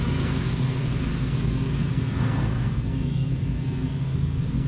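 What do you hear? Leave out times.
Small gasoline engine of lawn equipment running steadily at a constant speed while cutting thick overgrown grass.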